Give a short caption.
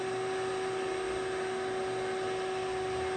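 A steady machine drone with a constant pitched whine over a noisy hiss, unchanging throughout.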